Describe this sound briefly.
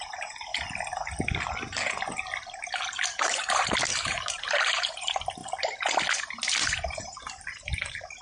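Hands digging and groping in shallow muddy water.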